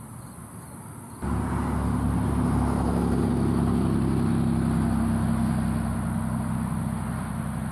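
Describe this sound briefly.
Insects chirring steadily in the background.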